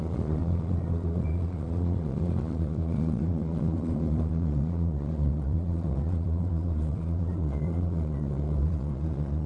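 Inside a moving city bus: steady engine drone and low road rumble in the cabin.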